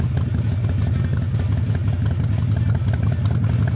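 Harley-Davidson Softail's 1340 cc Evolution V-twin idling steadily with an even, pulsing beat.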